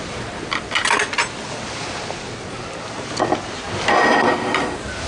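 Dishes and cutlery clinking: a few sharp clinks, then a longer clatter with a brief ringing tone about four seconds in.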